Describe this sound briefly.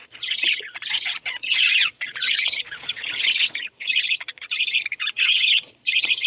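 A flock of budgerigars chattering and chirping in quick, overlapping bursts, with a few low thumps.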